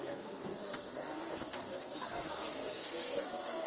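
Steady, unbroken high-pitched drone of insects, with faint voices murmuring in the background.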